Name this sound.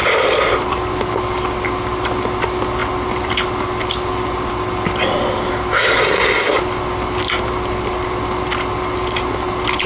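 eating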